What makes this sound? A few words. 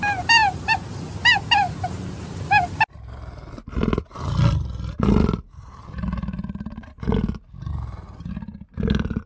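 animals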